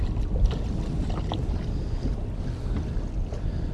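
Wind rumbling on the microphone, with small waves lapping against the boat's hull.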